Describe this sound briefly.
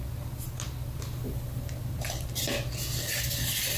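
A person biting and chewing a chunk of raw white crumbs kaolin clay close to the microphone.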